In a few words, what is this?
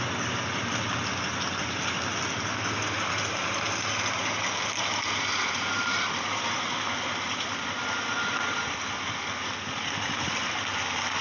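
car engine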